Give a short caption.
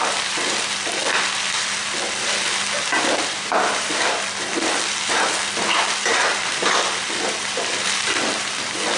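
Boiled sweet corn kernels sizzling in hot oil in a stainless steel frying pan, with a metal spoon scraping and clinking against the pan as the corn is stirred. The kernels are being sautéed until crisp.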